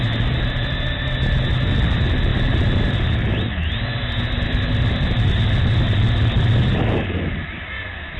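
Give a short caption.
Propel HD quadcopter's electric motors and propellers whirring steadily, as picked up by the drone's own onboard camera.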